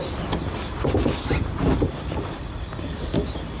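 Fitted cotton sheet rustling and brushing as it is pulled and worked over a dog bed, with a few soft knocks and a brief faint voice-like sound about a second in.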